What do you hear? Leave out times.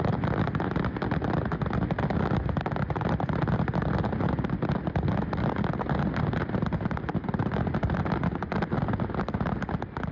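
Loud, dense fireworks barrage: many aerial shells bursting in rapid, overlapping booms without a pause.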